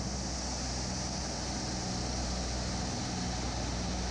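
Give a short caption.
Lockheed P-38 Lightning's twin engines running steadily, heard from inside the cockpit as a low drone under a constant rush of air.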